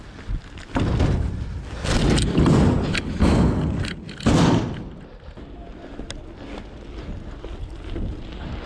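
BMX bike riding over concrete skatepark ramps: loud tyre and rolling noise swells from about half a second in, with a heavy thump of the wheels hitting the ramp about halfway through. The bike then rolls on more quietly.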